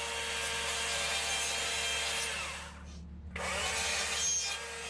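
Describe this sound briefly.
Small-bar chainsaw running at high speed as its chain cuts into wood, carving branch cuts into a small tree carving.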